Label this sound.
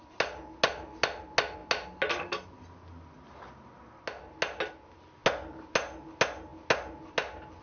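hammer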